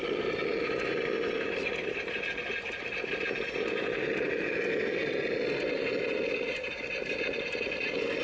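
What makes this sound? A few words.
RC car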